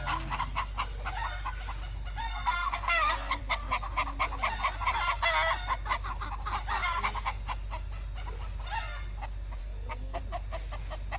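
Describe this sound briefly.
Domestic chickens, a rooster among hens, clucking rapidly and without pause, in louder and softer spells; the uploader takes these calls for courting. A steady low hum lies underneath.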